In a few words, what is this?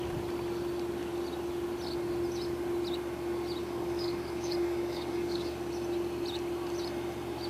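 ship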